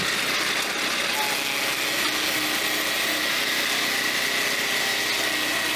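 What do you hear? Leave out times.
Small petrol engine of a portable circular-blade log sawmill running steadily as it saws timber, with a steady high whine over the engine noise.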